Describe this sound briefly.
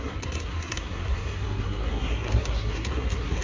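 Two kittens crunching dry kibble: scattered small, sharp crackles and clicks over a steady low rumble.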